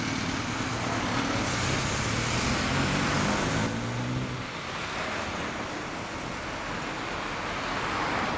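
Kawasaki GPz1100's air-cooled inline-four, fitted with a Kerker exhaust, running at low revs as the motorcycle pulls away; its note stops about three and a half to four and a half seconds in. After that there is steady road traffic noise from passing cars.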